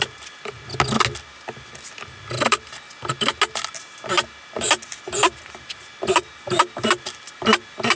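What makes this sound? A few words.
handling clicks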